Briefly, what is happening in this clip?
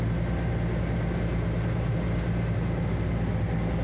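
Hitachi Zaxis 130 amphibious excavator's diesel engine running steadily: a constant low drone with a steady higher whine over it.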